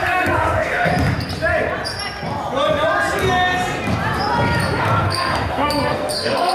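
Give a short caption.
A basketball bouncing on a hardwood gym court and sneakers squeaking in short chirps as players run and cut, over continuous talk and shouts from players and spectators.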